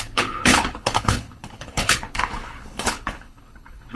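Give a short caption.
Metal watercolour paint tins and palettes being picked up, set down and slid around on a table.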